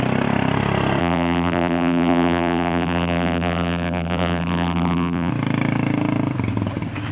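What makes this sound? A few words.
ATV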